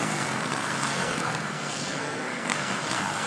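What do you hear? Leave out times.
Racing quad engines revving hard on a motocross track, the pitch climbing and dropping again and again as the riders accelerate, shift and back off.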